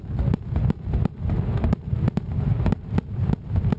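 Mascletà: firecrackers going off in an even rhythm of about three loud bangs a second.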